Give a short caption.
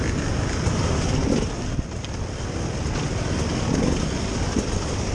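A 2021 Beta 300RR Race Edition's two-stroke dirt bike engine running under riding.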